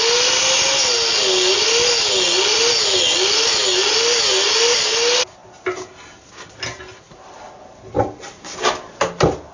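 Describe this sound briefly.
Angle grinder with a carving disc cutting into wood.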